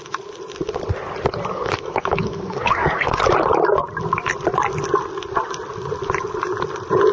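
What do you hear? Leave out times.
Underwater sound through a submerged camera: water gurgling and rushing as snorkellers kick past, over a steady hum.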